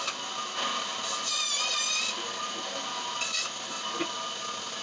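Electric band saw running steadily while its blade cuts kingfish into steaks, with a warbling whine for about a second as the blade goes through the fish, and a few sharp clicks.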